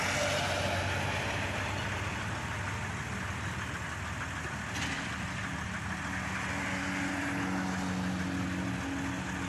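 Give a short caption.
Old truck's engine running steadily under load as it slowly pulls a wooden house on a trailer.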